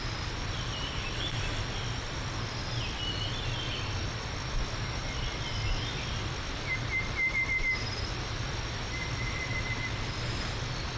種瓜坑, 埔里鎮桃米里, Nantou County - Stream and Birds
Bird sounds, in the woods, Stream sound